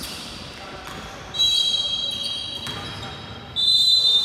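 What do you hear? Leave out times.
Basketball game play on an indoor wooden court: a ball bouncing and players' shoes on the floor, with knocks throughout.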